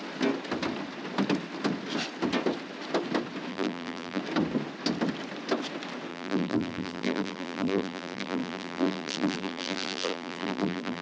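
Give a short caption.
Rain pattering: a steady hiss dotted with many irregular drop hits.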